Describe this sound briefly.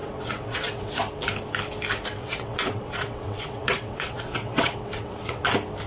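A deck of Messages from Your Angels oracle cards being shuffled by hand.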